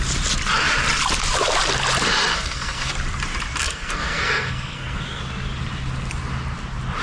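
Water splashing and sloshing in irregular bursts, loudest about one to two seconds in, as a hooked mirror carp is drawn in at the water's edge and landed.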